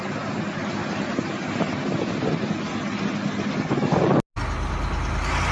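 Heavy diesel machinery. First a wheel loader works among loose rock, its engine running under load with rough noise and scattered knocks. After an abrupt cut a little past halfway, a heavy truck's diesel engine runs steadily and low-pitched.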